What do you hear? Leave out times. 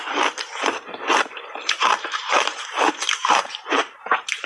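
Crunching and chewing of frozen blueberry shaved ice coated in milk powder.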